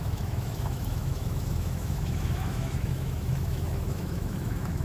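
Steady low rumble of boat engines running in a harbour, mixed with wind buffeting the phone microphone.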